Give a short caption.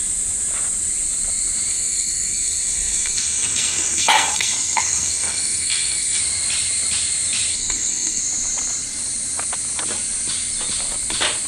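Steady high-pitched chorus of insects chirping.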